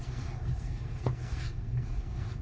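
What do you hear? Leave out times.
Hands rubbing aftershave balm into the skin and beard of the neck and face: a faint, soft rubbing over a steady low room hum.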